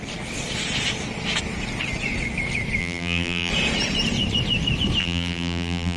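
A bird calling in two quick runs of short, high chirps, the second run pitched a little higher and lasting longer, over steady low outdoor background noise.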